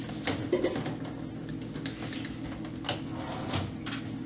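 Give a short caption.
Scattered clicks, knocks and rattles of a screwdriver and the plastic cabinet parts of an LG top-load washing machine as it is taken apart, over a steady low hum.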